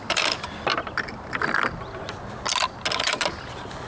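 Elevation turret of a Tract Toric Ultra HD riflescope being turned by hand, a run of sharp detent clicks in several quick bursts as it is dialed back down to 3 mils.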